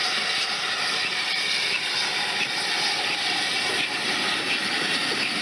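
GWR steam locomotive hauling its train past at close range, working steadily: a continuous loud roar of exhaust and running gear.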